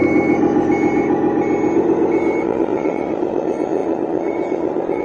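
Sound module of a 1/14 LESU RC tractor truck playing a simulated diesel engine running, with a reversing beeper sounding about three times every two seconds as the truck backs up.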